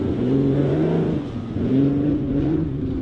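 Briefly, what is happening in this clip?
Vintage sports-racing car engines running on a snow-covered ice track, the revs rising and falling as the cars slide through the turns.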